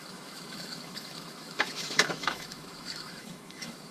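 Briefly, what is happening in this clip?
Water spraying from a hose spray nozzle onto packaging peanuts in a plastic bin, a steady hiss.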